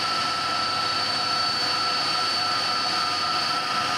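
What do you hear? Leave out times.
Airbus A330-200 freighter's twin turbofan engines running at taxi power.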